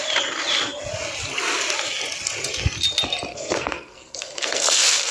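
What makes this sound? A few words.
straw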